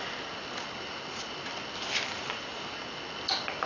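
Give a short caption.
Soft paper rustles and faint clicks of a small disc-bound sticker book being opened and its pages turned by hand.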